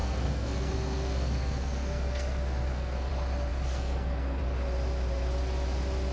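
Cat M318D wheeled excavator's diesel engine running steadily under working load, with a steady hydraulic whine over a deep, even drone.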